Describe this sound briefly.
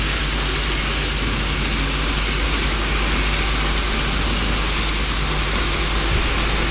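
N gauge model trains running on the layout: a steady whirring with a constant low hum underneath.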